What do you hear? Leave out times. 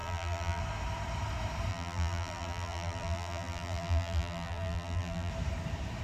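A freight train of covered hopper cars rolling past with a steady low rumble of wheels on rail. Faint high whines come and go over it.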